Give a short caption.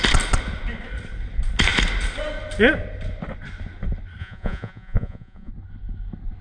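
Airsoft gun firing.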